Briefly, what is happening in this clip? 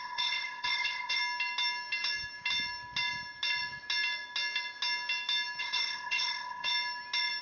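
Two level-crossing warning bells striking rapidly and steadily, starting suddenly from quiet: the crossing's alarm that a train is approaching and the barriers are coming down.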